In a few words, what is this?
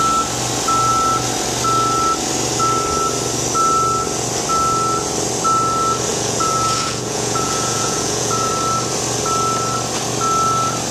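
lift alarm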